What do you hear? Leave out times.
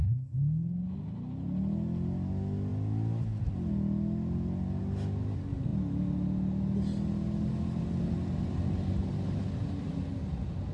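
BMW E39 M5's 5-litre S62 V8, fitted with a Supersprint X-pipe exhaust, accelerating hard through the gears, heard from inside the cabin.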